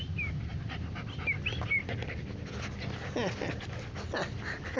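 Siberian huskies play-fighting: a few faint high squeaks, then from about three seconds in a run of short yips and barks, each dropping quickly in pitch, coming louder toward the end.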